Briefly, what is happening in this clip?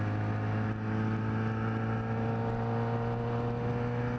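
Kawasaki Z1000 inline-four engine running through a 4-into-1 exhaust while the bike cruises at steady road speed.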